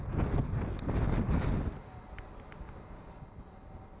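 Strong gusting wind buffeting the microphone, a heavy rumbling roar, which cuts off sharply about halfway through to a much quieter, steadier wind hiss.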